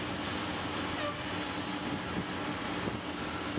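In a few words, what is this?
excavator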